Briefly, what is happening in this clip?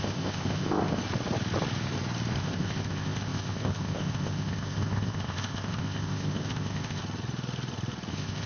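Motorcycles running steadily at road speed, heard from the back of a moving bike: a low engine drone with road and wind noise.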